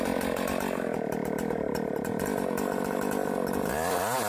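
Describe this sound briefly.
Husqvarna 2100XP's 100cc two-stroke chainsaw engine running hard at high revs, pulling a 50-inch bar through wood, its pitch dipping and climbing back several times as it bogs and recovers in the cut.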